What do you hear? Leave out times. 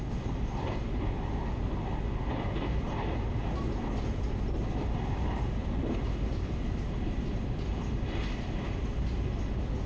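Passenger train running along the track, heard from inside the carriage as a steady rumble of wheels on rail with faint clicks.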